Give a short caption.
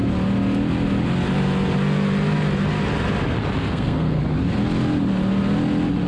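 Sportsman Modified dirt race car's V8 engine running hard, heard from the cockpit.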